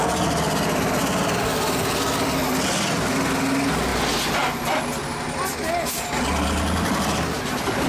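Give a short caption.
Heavy 6x6 MAN trial truck's diesel engine working hard under load, its pitch rising and falling as it revs.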